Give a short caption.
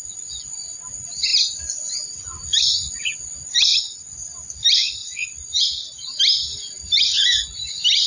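Birds chirping.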